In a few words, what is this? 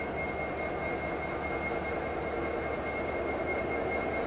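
freight train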